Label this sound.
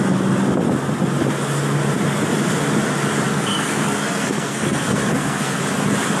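boat engine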